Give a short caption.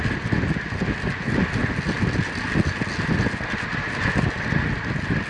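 Wind rushing and buffeting over the microphone of a camera on a track bike at about 33 mph, with a steady high hum above the rumble.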